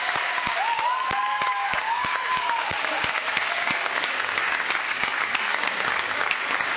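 Theatre audience applauding, with voices calling out over the clapping during the first couple of seconds.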